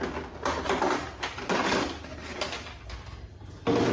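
Plastic handling noise as the body clips are pulled and the plastic body shell is lifted off an Arrma Senton 3S RC truck: a scattered run of small clicks and taps, with a louder knock near the end.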